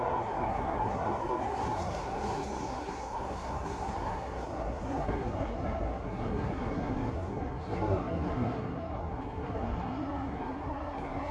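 C151B Singapore MRT train running between stations, heard from inside the carriage: a steady rumble of wheels on rail. There is a single knock about seven and a half seconds in and a faint high squeal near the end.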